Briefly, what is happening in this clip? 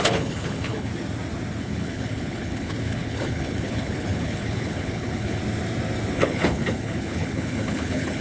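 Heavy vehicle engine running amid steady rumbling traffic and road noise.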